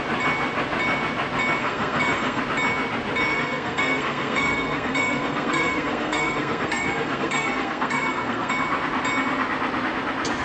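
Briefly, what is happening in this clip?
Level crossing warning bells ringing fast and steadily while a steam-hauled train pulls away over the crossing.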